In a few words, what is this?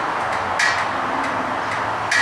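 ticking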